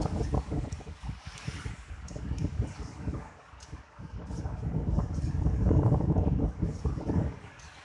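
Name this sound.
wind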